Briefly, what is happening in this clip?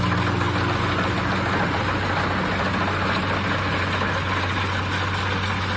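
Kubota DC-70 combine harvester working through standing rice: its diesel engine and threshing machinery running steadily under load, a low engine hum beneath a constant rushing noise.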